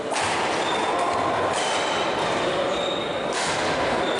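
Sports-hall background noise: a hiss-like rush that starts and stops abruptly in sections, with a few faint steady tones.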